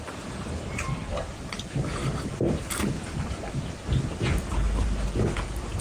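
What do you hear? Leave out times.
A person eating rice and pan-fried dried fish with chopsticks: chewing and mouth sounds.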